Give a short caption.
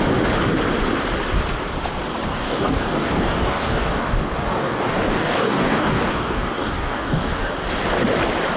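Black Sea surf: waves breaking and washing in.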